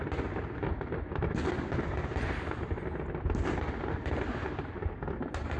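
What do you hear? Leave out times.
A dense barrage of aerial firework shells bursting: a continuous rumble and crackle of many explosions.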